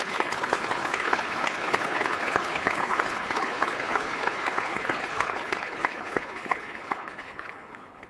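A crowd applauding, a dense patter of many hands clapping, fading away near the end and then cutting off.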